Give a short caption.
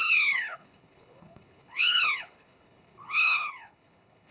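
Two-week-old Bengal kittens mewing.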